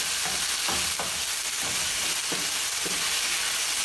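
Skinless chicken pieces sizzling in oil in a non-stick frying pan as they brown, with a wooden spatula repeatedly scraping and knocking against the pan as they are stirred.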